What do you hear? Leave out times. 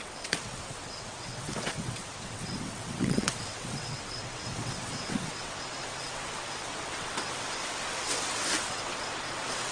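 Shrub roots cracking and snapping as a rope-and-pulley pull slowly tips the bush out of the ground: scattered single sharp cracks.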